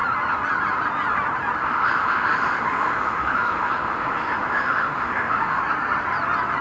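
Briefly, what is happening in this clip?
A large flock of greater white-fronted geese calling together in a dense, unbroken chorus of honks.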